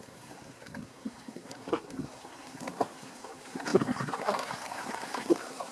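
Water lapping and gurgling against the hull of a sailing canoe as it moves through choppy water, in small irregular splashes that get busier from about four seconds in.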